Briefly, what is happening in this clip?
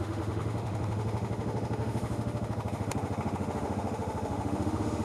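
Motorcycle engine running at low speed with a steady, even pulse while the bike is ridden slowly through a junction.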